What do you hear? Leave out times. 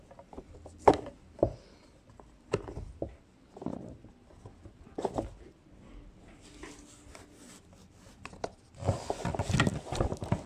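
Plastic shrink wrap on a Blu-ray case being picked at and torn open: scattered clicks and taps of fingers on the plastic case.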